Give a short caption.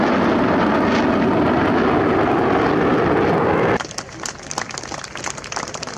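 Aermacchi MB-339 jet trainers of an aerobatic formation flying by: loud, steady jet noise.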